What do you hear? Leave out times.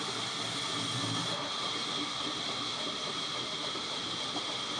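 Vertical band saw cutting lengthwise through a log: a steady hiss with a high, even whine from the blade running through the wood.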